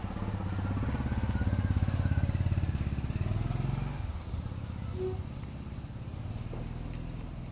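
A motor vehicle engine running, growing louder to a peak about two seconds in and then fading back to a lower hum. A few faint high chirps come over it.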